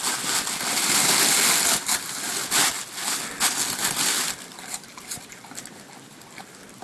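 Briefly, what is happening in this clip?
Boxer dog tearing and chewing tissue paper: crinkling and rustling with sharp crackles, coming in several longer loud stretches with quieter rustling between.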